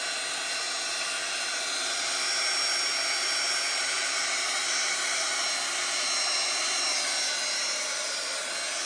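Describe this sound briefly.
Handheld hot-air blower running steadily with a faint high whine, blowing over wet alcohol inks to push them around and blend them.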